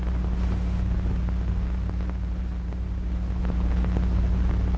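Soundtrack noise of an old film print: a low steady hum under even hiss, with scattered crackling ticks and one sharp pop near the end.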